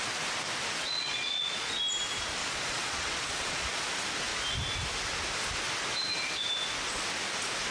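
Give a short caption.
Steady, even forest hiss with a bird calling over it.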